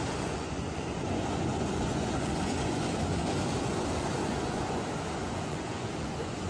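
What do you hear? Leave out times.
Ocean surf breaking on a sandy shore.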